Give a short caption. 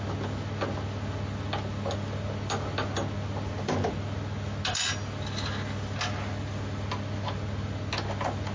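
Corded electric drill driving a homemade sanding-belt grinder, run in three short bursts.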